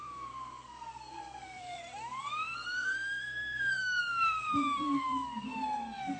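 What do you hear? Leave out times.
Police van's siren wailing: each cycle climbs quickly.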